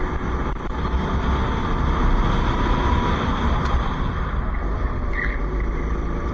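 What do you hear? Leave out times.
Racing go-kart engine at speed, its pitch climbing along the straights and falling as it slows for corners.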